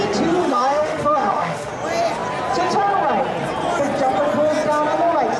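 Crowd of spectators talking, many voices overlapping in a steady chatter.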